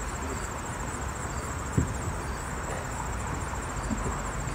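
Insects chirping steadily in a high, pulsing trill, with one low thump about two seconds in.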